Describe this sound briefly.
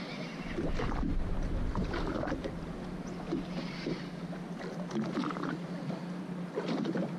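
Spinning reel being cranked against a hooked fish on a bent rod, with irregular knocks and slaps of water against the boat hull over a steady low hum.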